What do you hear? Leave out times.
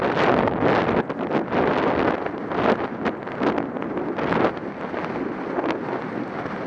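Wind buffeting a helmet-mounted camera's microphone at a gallop, with irregular thuds from the horse's hooves and tack all through.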